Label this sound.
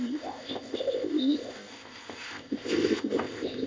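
pigeon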